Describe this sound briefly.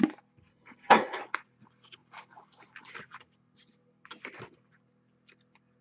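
Handling noise from a trading-card box and the plastic card holder inside it: a few sharp knocks and taps as box, lid and holder are set down, with light scraping and rustling between.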